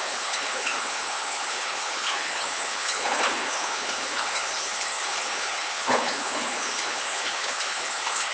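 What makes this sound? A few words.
dough kneading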